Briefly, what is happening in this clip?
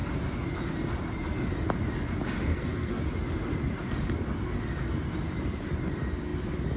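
Steady low rumble of an underground subway station's ambience.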